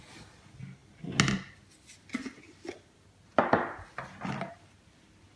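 Hard plastic breast-pump parts and a plastic baby bottle being handled: a scattering of short rubs, scrapes and clicks as the bottle's teat and collar come off, the loudest about a second in and just past the middle.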